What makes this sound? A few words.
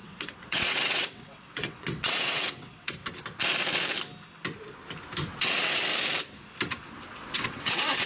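ratchet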